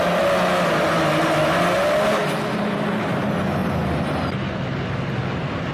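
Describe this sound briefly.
Diesel pulling truck's engine running hard under load through a sled pull, its pitch shifting up and down.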